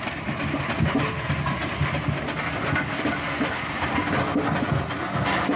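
Aveling 'Advance' steam roller running, with a busy, irregular mechanical clatter.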